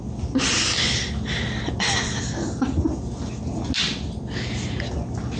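Chihuahua puppies playing on a tile floor: a few scattered short scuffles and clicks, the sharpest about three and a half seconds in.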